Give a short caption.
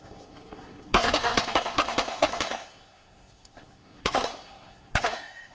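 Semi-automatic pistol shots fired in fast strings: a quick burst of about eight shots.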